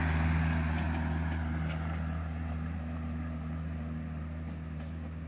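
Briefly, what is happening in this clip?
Elpol K1 mini tractor, fitted with a 1.4 diesel from a VW Polo, running steadily while it tows a loaded log trailer past.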